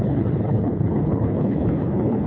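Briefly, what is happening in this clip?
Steady rushing noise of a motorcycle on the move: wind on the microphone mixed with the engine and tyres.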